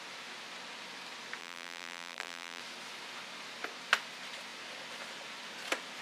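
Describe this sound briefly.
Light handling of a hard-shell zippered tablet carrying case: a dozen or so short clicks and taps as the lid is lifted and the interior is touched.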